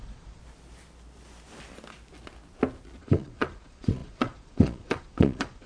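Footsteps on a hard floor: a quick run of sharp steps, about three a second, starting about two and a half seconds in.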